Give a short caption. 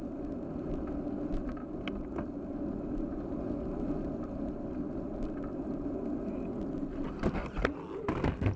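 Steady rumble of wind and tyres on a wet road picked up by a bicycle-mounted camera, with small rattles.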